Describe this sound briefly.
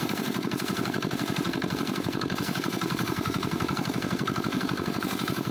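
Engine-driven wire-loop drum rice thresher running steadily, a fast even knocking rhythm from the engine and belt drive, with the rattle of rice sheaves being threshed against the spinning drum.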